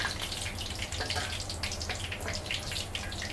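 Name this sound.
frying oil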